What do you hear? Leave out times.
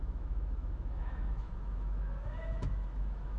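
A car's low, steady rumble heard from inside the cabin as it creeps forward at low speed on a ferry's vehicle deck.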